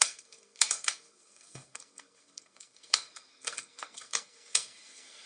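Sharp clicks and knocks of a laptop's hard plastic parts and small tools being handled during disassembly, about nine in irregular succession.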